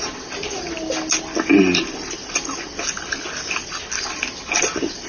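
A man chewing a mouthful of hand-fed rice and curry, with faint mouth clicks and a couple of short closed-mouth hums.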